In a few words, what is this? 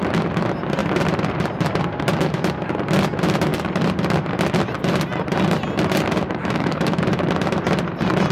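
fireworks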